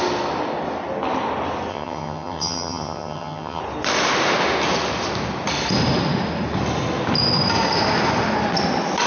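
Badminton rackets striking the shuttlecock three times in a rally, each sharp hit followed by a long echo in the hall. Between the hits come short high squeaks of shoes on the wooden court.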